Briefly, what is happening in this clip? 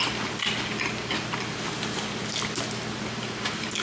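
Close-up biting and chewing of a toasted wheat-bread steak-and-cheese sub, with short crunches of the crunchy crust and mouth clicks throughout.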